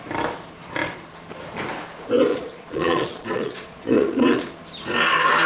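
Domestic pig grunting, a run of short grunts that come louder and closer together from about halfway through.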